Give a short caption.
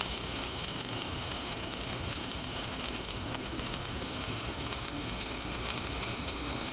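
Steady, even crackle of an E7018 stick-welding arc laying a fill pass in a horizontal groove weld: the sound of a stable arc running at a constant length.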